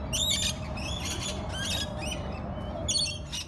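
Rainbow lorikeets squawking: a run of shrill, harsh calls, the loudest near the start and about three seconds in.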